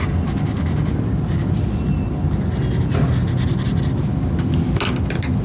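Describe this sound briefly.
Graphite pencil drawing on sketchbook paper: a run of short, irregular scratching strokes, over a steady low room hum.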